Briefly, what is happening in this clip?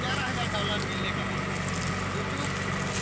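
JCB backhoe loader's diesel engine running steadily under hydraulic load as the backhoe arm digs soil and swings to load a tipper truck.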